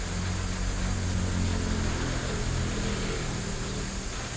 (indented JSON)
{
  "title": "黎孝公園, Taipei City - Rainy Day",
  "date": "2015-07-04 18:53:00",
  "description": "Traffic Sound, in the park, Rainy Day",
  "latitude": "25.02",
  "longitude": "121.56",
  "altitude": "21",
  "timezone": "Asia/Taipei"
}